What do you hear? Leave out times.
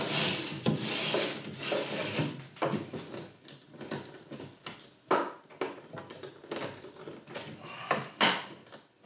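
Plastic frame of a leg massage machine being assembled by hand: irregular knocks, clicks and rubbing of the plastic parts.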